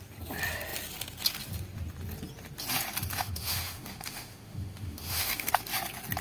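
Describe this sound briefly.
Dry, crunchy snack mix rustling and crackling as fingers pick through it in a steel plate, in a few separate bursts.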